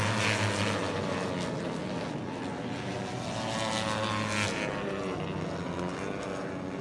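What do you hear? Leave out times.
World Superbike racing motorcycles passing at speed, their engines at high revs.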